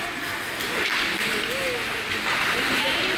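Ice hockey rink sound: a steady hiss of skates on ice, a couple of sharp knocks of sticks and puck about a second in, and faint voices of spectators in the background.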